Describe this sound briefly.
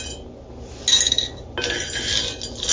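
A wooden spatula stirs dark-roasted coffee beans around a small cast iron skillet during a pan roast.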